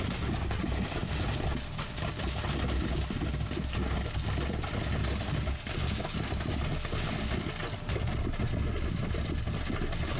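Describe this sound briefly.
Concord concrete line pump's engine running steadily under load while it pushes concrete through the hose into a drilled pier hole.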